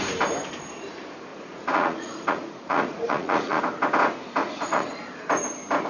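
A rapid, irregular run of short knocks and clatters, several a second, starting about one and a half seconds in, over low background noise in a railway carriage standing at a platform.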